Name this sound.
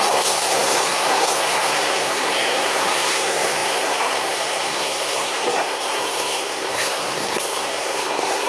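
ambient noise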